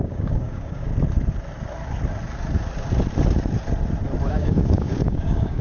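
Wind buffeting the microphone of a moving vehicle, a loud uneven low rumble with road noise underneath.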